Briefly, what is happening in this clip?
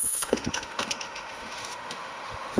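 Metal leeboard mount bar and leeboard being handled: irregular knocks, clicks and scrapes.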